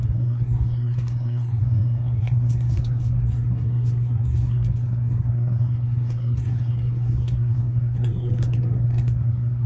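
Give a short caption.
Cats chewing dry food, many small crunching clicks, over a steady low hum, with faint bird chirps now and then.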